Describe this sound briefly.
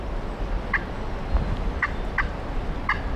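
Turkey yelps.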